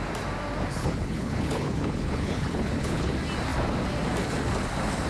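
Steady wind buffeting the microphone over the rush of sea water around a boat.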